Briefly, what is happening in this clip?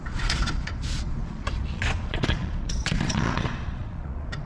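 Metal wheel bolts clicking and clinking as they are fitted and threaded by hand into a car's front wheel hub.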